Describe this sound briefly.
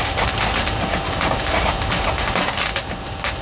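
Fingers pressing and rubbing strips of tape down onto a Depron foam tube, making irregular crackles and clicks of tape against foam.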